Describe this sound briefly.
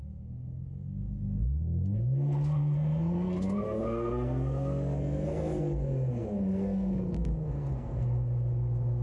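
BMW E46 330ci's 3.0-litre straight-six with the rear exhaust silencer removed, heard from inside the cabin.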